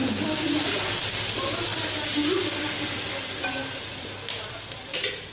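Sea snails sizzling on a hot grill pan, a steady hiss that fades away over the last couple of seconds, with a couple of light clicks.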